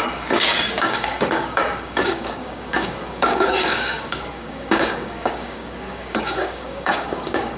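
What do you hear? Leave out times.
Perforated steel skimmer stirring a dry, crumbly roasting mix of flour and ground coriander in a kadhai. It makes irregular clinks and knocks against the pan, with short scrapes now and then.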